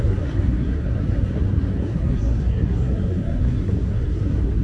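Steady low rumble of a docked passenger ferry's engine idling, with a few faint bird chirps about halfway through.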